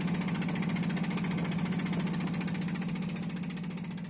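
A small wooden fishing boat's engine runs steadily under way, with a rapid, even knocking beat and a rushing hiss over it. The sound fades out toward the end.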